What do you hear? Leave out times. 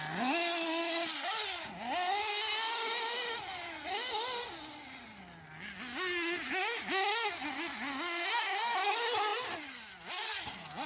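Reds R5T nitro engine in a Losi 8ight-T 3.0 truggy, revving up and dropping back over and over, its pitch climbing and falling with each burst of throttle. Tuned a little rich but pulling smoothly.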